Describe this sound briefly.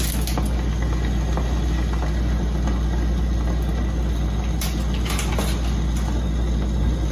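Water bubbling softly in a glass saucepan of dry noodles on an electric stove, a faint steady patter over a low hum.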